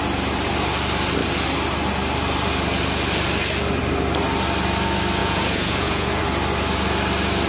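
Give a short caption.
Truck-mounted carpet cleaning machine running steadily, with the hiss of hot water spraying from a Mytee 8300EZ two-jet wand and the rush of its vacuum suction as the wand is drawn across carpet.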